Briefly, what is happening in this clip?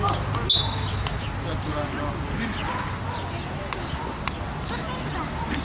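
Voices of people playing a small-sided football game.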